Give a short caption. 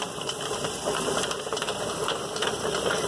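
Drum-style poultry plucker running, its spinning tub of rubber fingers rattling and clattering steadily as it plucks chickens.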